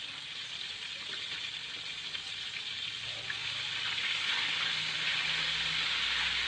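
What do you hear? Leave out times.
Flour-coated chicken pieces sizzling steadily as they fry in hot oil in a wok, with now and then a light click of tongs turning them.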